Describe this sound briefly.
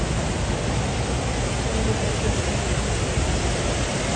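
Fast, muddy stream rushing over a rocky cascade just below a footbridge: a steady, loud roar of water.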